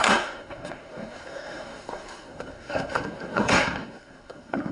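Clicks and scrapes of a stainless steel bolt being pushed by hand up through a plastic kayak rudder's hinge and steel mounting bracket. The two loudest scrapes come just after the start and about three and a half seconds in.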